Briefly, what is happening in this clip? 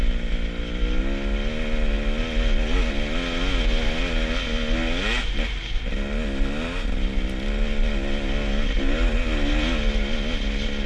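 Beta Xtrainer 300 two-stroke enduro motorcycle being ridden along a snowy trail, the engine note rising and falling again and again with the throttle and dropping away briefly a few times. Heavy wind rumble on the microphone underneath.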